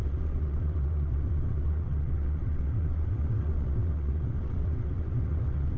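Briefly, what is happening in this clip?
Audi car driving steadily, a constant low rumble of engine and road noise.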